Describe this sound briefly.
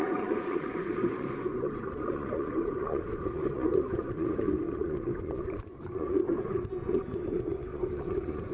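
Steady, muffled underwater wash picked up by a camera held below the surface.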